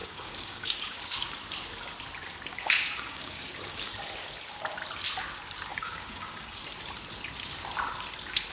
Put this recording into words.
Innerhalb eines alten, ehemaligen Eisenbahntunnels. Der Klang von Wasser, das die Steinwände des dunklen und kalten Tunnels herunterläuft und tropft. Der Tunnel befindet sich direkt an der Belgischen Grenze und wurde über die Zeit ein Refugium seltener Arten von Fledermäusen und steht daher unter dem Schutz des Luxemburgischen Naturschutz Verbandes. Durchdiese Massnahme wird eine europäische Fahrradwegroute hier unterbrochen. Inside an old, former railway tunnel. The sound of water dripping down the stone walls inside the dark and cold tunnel. The tunnel is located directly at the Belgium border and has become a refuge for rare species of bats and is therefore protected by the nature conversation department of the gouverment of Luxembourg, which interrupts a european bicycle trail here.